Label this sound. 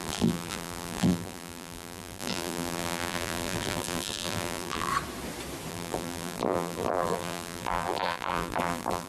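kitchen sounds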